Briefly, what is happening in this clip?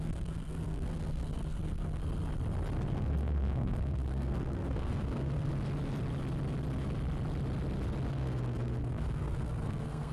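Quadcopter drone's electric motors and propellers humming loudly, heard through the drone's own microphone.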